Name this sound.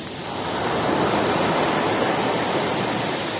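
ocean waves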